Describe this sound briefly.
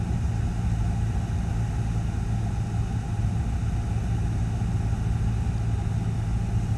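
Cessna 152's four-cylinder Lycoming O-235 engine and propeller running steadily at approach power on final descent, heard muffled inside a pilot's headset ear cup.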